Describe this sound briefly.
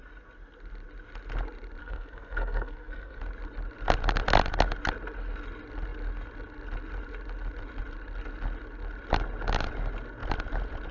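Wind and road noise on a bicycle-mounted camera as the bike pulls away from a stop and picks up speed.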